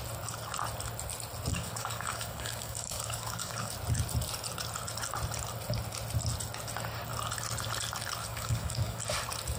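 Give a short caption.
Shiba Inu eating soft jellied venison terrine from a stainless steel bowl: faint, irregular chewing with scattered short clicks of mouth and teeth.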